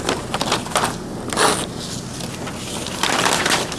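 Double-sided tape being handled by hand: irregular crackles and ticks with short crinkling, tearing sounds, a brief crinkle about one and a half seconds in and a louder cluster of crackles near the end.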